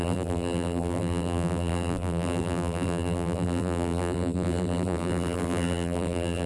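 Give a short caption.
Paragliding variometer beeping its climb tone, a quick train of beeps whose pitch slowly rises and falls with the strength of the lift, the sign that the glider is climbing. Loud wind rushes over the microphone underneath.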